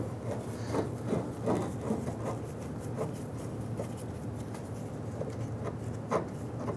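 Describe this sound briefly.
Light scraping, small clicks and rubbing from a screwdriver turning out a T25 Torx screw and gloved hands working the fuel filler neck and its plastic liner loose in the metal filler pocket.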